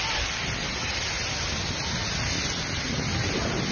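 Wildfire burning through pine trees: a steady rushing noise with low rumbling buffets of wind on the phone's microphone.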